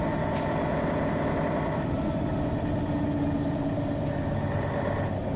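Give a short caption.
Mercedes-Benz Citaro G articulated bus's Daimler OM 457 hLA diesel engine running steadily.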